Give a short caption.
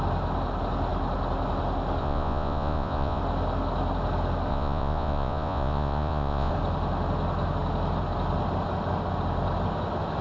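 Scania 142M's V8 diesel engine cold-started after nearly two weeks standing.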